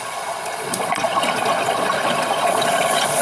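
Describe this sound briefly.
Scuba diver breathing through a regulator, heard underwater: a hissing inhalation alternating with a stretch of bubbling, crackling exhalation, about four breaths in all.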